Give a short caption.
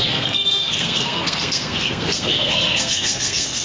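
A flock of budgerigars chattering and chirping continuously.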